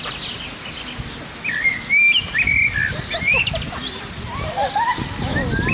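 Several wild birds chirping and twittering in quick, overlapping calls, busiest from about one and a half seconds in. Beneath them is a low rumbling noise that grows louder near the end.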